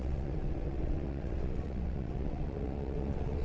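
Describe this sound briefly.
Steady engine and road rumble of a moving city bus, heard from inside the passenger cabin.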